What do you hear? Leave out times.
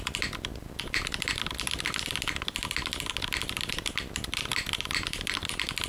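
Typing on a Monokei KFE CE custom mechanical keyboard with lubed and filmed Cherry MX Black linear switches, a polycarbonate plate and GMK doubleshot ABS keycaps.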